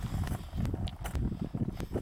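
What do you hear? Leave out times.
Footsteps of a person walking on a concrete sidewalk while carrying the recording phone, an even run of soft thumps with handling noise.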